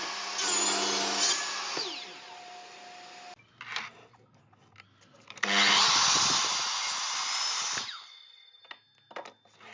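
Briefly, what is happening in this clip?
Table saw running with a steady hum, its blade cutting a wooden block in a regular run of short passes, each pass a louder surge of sawing.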